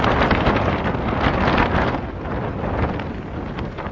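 A gust of wind buffeting a Hilleberg Soulo tent, heard from inside, the fabric rustling and shaking. It is strongest over the first couple of seconds and dies away toward the end.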